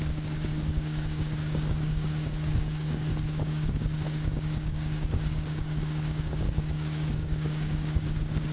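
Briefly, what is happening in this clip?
A small boat's motor running steadily, with wind buffeting the microphone.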